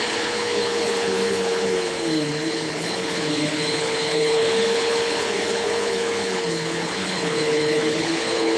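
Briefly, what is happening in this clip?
Bissell PowerForce Helix bagless upright vacuum with an 8-amp motor running on shag carpet, a steady motor whine over airflow noise.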